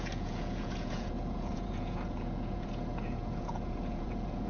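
Steady low hum of a car idling, heard from inside the cabin, with crinkling of a foil sandwich wrapper and biting and chewing. The crinkles are thickest in the first second and come now and then after that.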